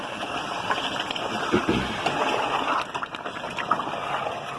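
Yogurt-marinated chicken frying in hot oil in a steel pot, a steady sizzle, while a wooden spatula stirring it knocks against the pot a few times. The sizzle eases slightly about three seconds in.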